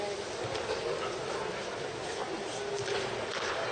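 Sports-hall ambience: a steady low murmur of distant voices from the crowd, with three or four sharp slaps in the last second.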